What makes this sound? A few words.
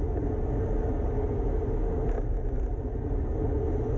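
wind noise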